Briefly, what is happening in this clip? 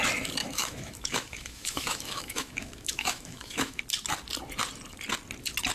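Close-miked eating of sauced makguksu (buckwheat) instant noodles: slurping the strands and chewing them, wet mouth sounds with many sharp smacks and clicks.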